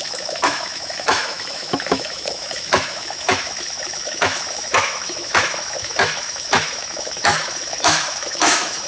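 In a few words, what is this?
machete chopping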